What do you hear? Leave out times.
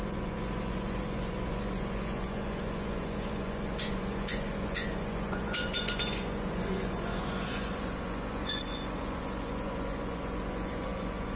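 A steady machine hum, like an engine running, with a few sharp clinks: one single clink.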